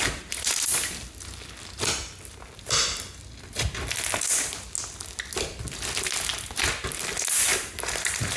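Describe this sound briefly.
Hands squeezing, pressing and stretching a thick fluffy slime with small beads mixed in, giving irregular runs of sticky crackles and pops.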